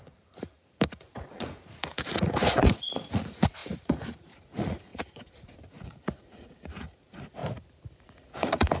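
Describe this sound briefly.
Handling noise from a phone or camera held against the body.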